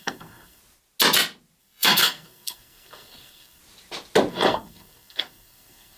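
Pneumatic nail gun firing fasteners through wooden ribbands into the boat molds: sharp shots, two about a second apart, then a quick pair about four seconds in, with lighter clicks between.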